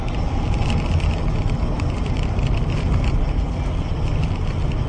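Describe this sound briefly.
Steady road and engine noise heard from inside a car's cabin driving at highway speed.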